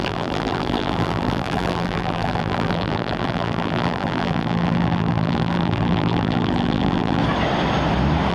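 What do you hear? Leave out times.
Heavy diesel trucks with trailers driving past close by, their engine note falling and rising as they pull through, over steady tyre and road noise.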